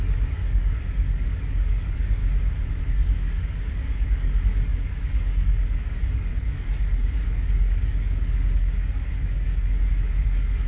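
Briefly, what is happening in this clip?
Steady low rumble of the ferry Santorini Palace's engines, heard from the open deck as the ship pulls away from the quay.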